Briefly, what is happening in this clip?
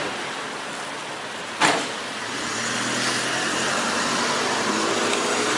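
Toyota HiAce van driving past at close range.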